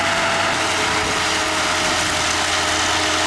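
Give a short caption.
Diesel engine of a Komatsu D31P small bulldozer running steadily as it pushes and spreads dirt, a constant low hum with a few higher tones whose pitch rises and dips slightly at times.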